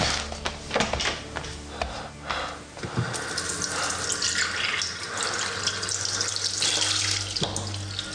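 A few knocks, then from about three seconds in, a bathroom washbasin tap runs steadily into the basin while hands splash water onto a face.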